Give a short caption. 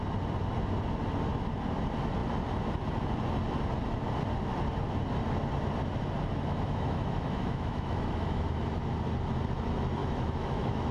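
Steady drone inside the cockpit of a T-10M light aircraft in flight, made up of engine, propeller and rushing air.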